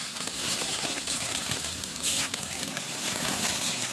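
Ground fountain firework spraying sparks: a steady hiss that swells and fades, with scattered crackles.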